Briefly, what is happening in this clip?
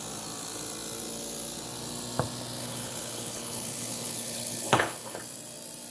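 Miniature live-steam traction engine running, a steady mechanical whirr with a hiss of steam.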